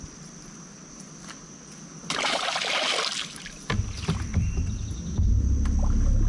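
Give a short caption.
Water and wind noise around a boat on a lake.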